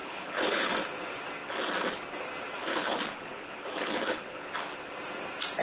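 A wine taster drawing air through a mouthful of red wine in four short, breathy slurps about a second apart, aerating it on the palate, with a faint click or two near the end.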